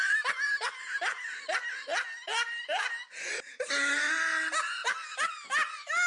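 A person laughing hard in a long run of short "ha" bursts, about two to three a second. There is a longer drawn-out note about four seconds in, then quicker bursts near the end.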